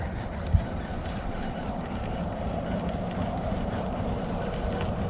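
A baitcasting reel clicks sharply as it is engaged after a cast. A soft low thump follows under a second later, then steady wind noise on the microphone.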